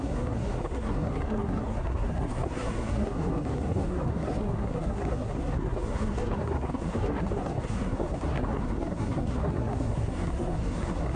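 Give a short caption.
Heavy wind rushing over the microphone at an open doorway of a moving train, with the train's steady running rumble underneath.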